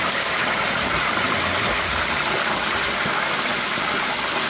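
Hot oil bubbling and sizzling steadily in an electric deep fryer as a basket of chicken wings fries.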